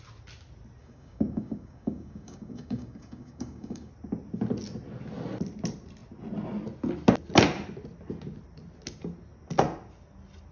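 Metal bar clamps being loosened and lifted off glued-up pine boards, with irregular knocks, clatters and short scrapes of clamps and wood set down on a workbench. The loudest knocks come a little past the middle and again about nine and a half seconds in.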